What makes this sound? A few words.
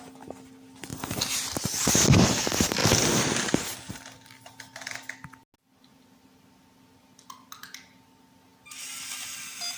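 handling noise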